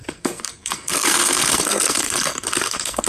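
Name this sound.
foil bag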